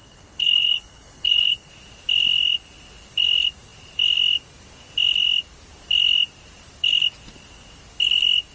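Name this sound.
cricket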